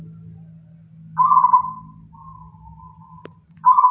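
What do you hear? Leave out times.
Zebra dove (perkutut) cooing in its cage.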